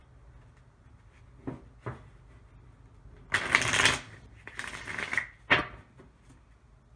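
A deck of tarot cards being shuffled by hand: two light taps, then two spells of dense card-on-card rustling around the middle, and a sharp tap near the end as the deck is knocked square.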